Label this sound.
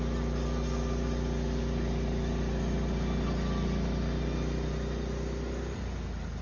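sawmill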